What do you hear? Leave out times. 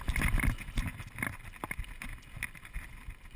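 Mountain bike riding fast over a rough dirt trail: the bike rattling and clattering over bumps in an uneven stream of knocks, under a steady rush of wind on the camera's microphone.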